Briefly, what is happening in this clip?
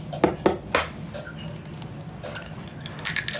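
Wooden spoon beating eggs in a plastic measuring jug.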